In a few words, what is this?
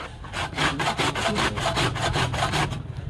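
hand saw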